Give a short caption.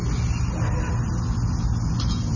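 A steady low hum of outdoor background, with a few faint soft scrapes of gloved hands working soil around a freshly planted canna lily.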